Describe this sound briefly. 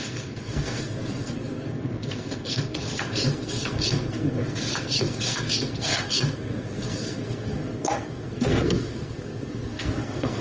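Cups, dishes and utensils clinking and knocking while coffee is being made: scattered clicks.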